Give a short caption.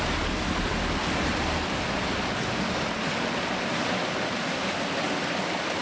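Water rushing loudly and steadily down the falls and cascades of a gorge stream.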